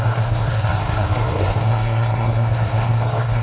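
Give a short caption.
Engines of several combine harvesters in a demolition derby running steadily together, with voices and shouts rising over them a few times.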